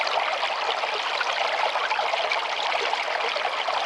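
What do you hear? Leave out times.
Small shallow stream running over stones, a steady trickling and splashing of water heard close to the surface.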